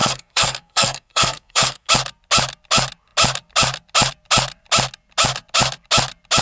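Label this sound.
BB gun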